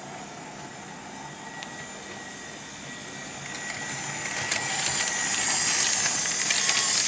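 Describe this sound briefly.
Märklin H0 model trains running on metal M-track: a steady hissing whirr of motors and wheels on the rails, with a thin steady whine.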